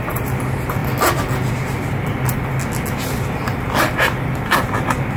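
Zipper on a shoe's zip-off strap being pulled open in a few short scratchy strokes, over a low steady hum.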